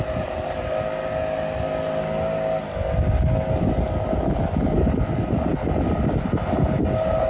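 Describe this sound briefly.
Small quadcopter drone flying nearby.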